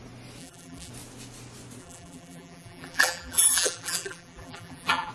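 Kitchen utensils clinking against a pot while the soup is seasoned: a quick cluster of sharp clinks about three seconds in and one more near the end, over a low steady hum.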